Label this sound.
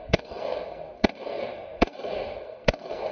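pistol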